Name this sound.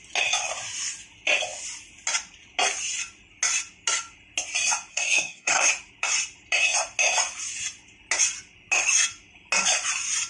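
spoon on pan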